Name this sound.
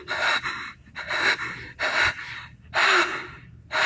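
breathing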